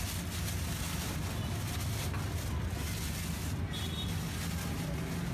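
Steady background noise of a street at night: a constant low hum under an even hiss.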